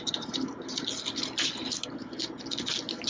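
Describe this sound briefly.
Hands in thin disposable plastic food gloves working a soft ball of coxinha dough, pressing in the filling and closing it: the gloves crinkle and the dough squishes in a run of soft, irregular crackles.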